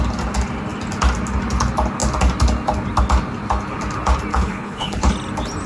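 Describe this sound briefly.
Typing on a Mac laptop keyboard: quick runs of key clicks in bursts.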